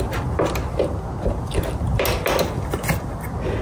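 A handful of light metal clicks and knocks, about seven, the two loudest a little past halfway, as a spring-loaded Pivot Pegz footpeg is pushed down and in against its spring into the footpeg bracket.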